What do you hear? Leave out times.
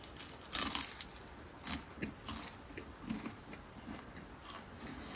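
Biting into and chewing crisp tempura-battered wild maitake mushroom.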